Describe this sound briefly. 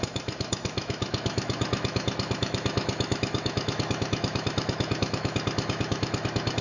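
1978 John Deere 312 garden tractor's engine running with the transmission in neutral.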